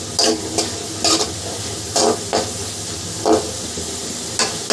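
Metal spoon scraping and knocking against a metal kadhai in irregular strokes, stirring chopped onion and capsicum frying in butter and oil, with a low sizzle between the strokes.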